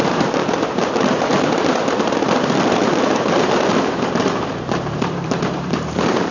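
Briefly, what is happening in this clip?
Grand finale of an aerial fireworks show heard from almost directly underneath.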